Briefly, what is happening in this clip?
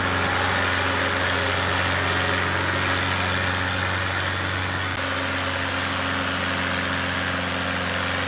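Diesel tractor engine running steadily under heavy load, pulling a disc harrow through the soil while its exhaust pours black smoke; the hum holds an even pitch throughout.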